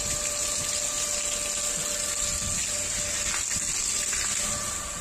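Water running from a hose and splashing across a wet tiled floor: a steady rushing hiss that gets louder about three and a half seconds in, with a faint steady hum underneath.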